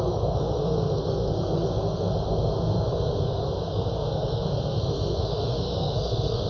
Recorded inside the metal piping of a cattle guard onto a Marantz PMD661 with a pair of DPA 4060s.
TX, USA